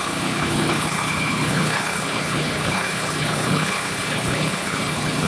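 Open-frame portable generator's small engine running steadily at constant speed, a hum with a thin high whine above it.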